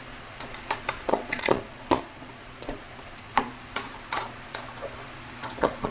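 A hand screwdriver loosening the screws on a jet ski sponson makes light, irregular clicks and ticks in small bunches, a few each second.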